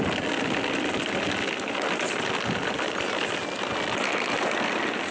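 Small hard wheels of a pulled cart rolling over rough concrete: a steady gritty rattle full of tiny clicks, briefly louder about three and a half seconds in.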